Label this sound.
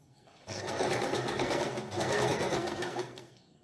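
sewing machine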